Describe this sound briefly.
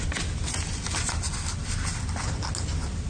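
Thin plastic archival negative sleeves being handled.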